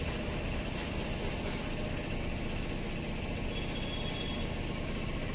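Steady mechanical hum with a broad hiss, unchanging in level and pitch throughout.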